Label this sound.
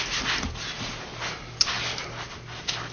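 cloth rubbing wood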